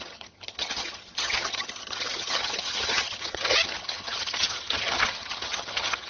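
Clear plastic bags of diamond painting drills crinkling and rustling as they are handled and laid out by hand.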